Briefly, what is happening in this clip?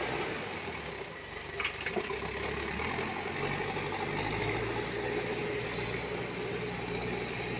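Backhoe loader's diesel engine running and changing revs as the machine drives and works its front bucket.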